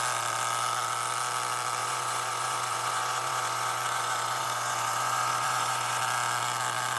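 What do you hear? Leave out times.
Small nitro glow engine of an HPI Firestorm 10T RC truck running with a high, steady buzz.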